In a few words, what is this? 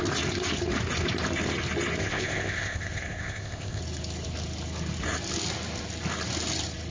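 water tap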